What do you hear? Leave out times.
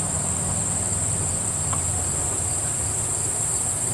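Field insects singing a steady, high-pitched trill over a low hum.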